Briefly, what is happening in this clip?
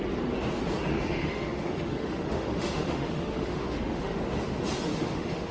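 New York City Subway train running on the track.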